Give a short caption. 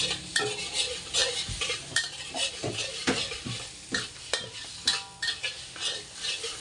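Minced garlic sizzling in hot oil in a black wok while a metal spatula stirs it, with frequent scrapes and clinks of the spatula against the wok.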